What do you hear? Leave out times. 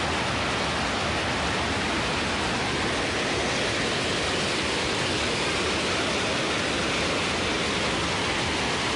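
Waterfall up close: many thin streams of water pouring over a mossy rock ledge and splashing below, a loud, steady rushing hiss.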